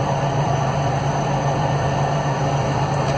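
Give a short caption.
Steady low hum and hiss of background room noise.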